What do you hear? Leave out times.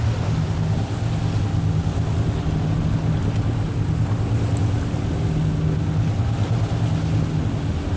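Boat engine of a rigid inflatable boat running steadily, a low hum that swells slightly now and then.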